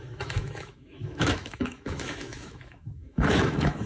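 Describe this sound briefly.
Plastic packaging crinkling and rustling in irregular bursts as wrapped bedding packs are handled.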